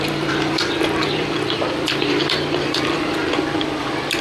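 Eating by hand: fingers working rice and sambal on a plate, giving about five short, wet clicks spread over a few seconds, over a faint steady hum.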